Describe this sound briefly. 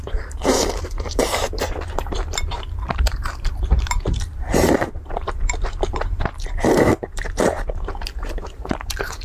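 Close-miked eating: chewing and crunching.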